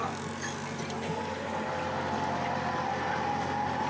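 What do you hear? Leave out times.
Engine of a pontoon-mounted grapple crane running steadily while it lifts sunken timber from the lake.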